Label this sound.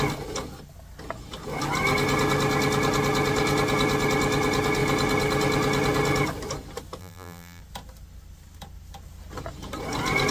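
sewing machine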